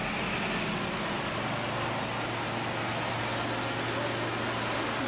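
Medium-duty truck engine running with a steady low drone as the truck drives slowly past, over general street traffic noise.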